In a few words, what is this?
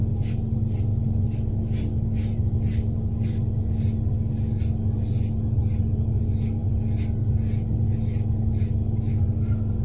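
safety razor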